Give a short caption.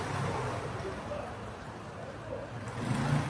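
Street traffic.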